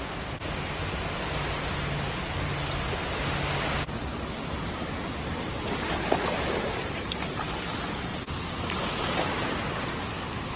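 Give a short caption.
Fast river water rushing and splashing against a rocky shore, with wind buffeting the microphone.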